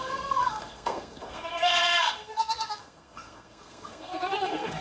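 Goats bleating, several calls one after another, the loudest about one and a half seconds in.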